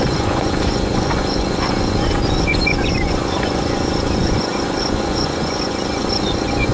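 Crickets chirping in a steady, evenly pulsing high trill over a low background rumble. The sound fades out at the very end.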